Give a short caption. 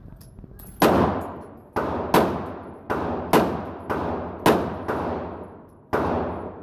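Glock 19 9mm pistol firing steel-cased ammunition in an indoor range.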